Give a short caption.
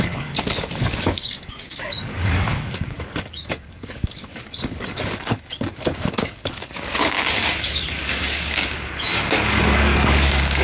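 Cardboard box and clear plastic wrapping being handled.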